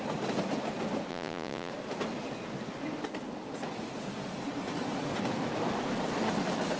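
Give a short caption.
Freight train of autorack cars rolling past close by: a steady rumble of steel wheels on rail with repeated clicking.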